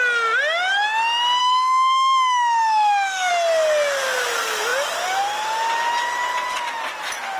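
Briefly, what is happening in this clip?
Lorry engine running past.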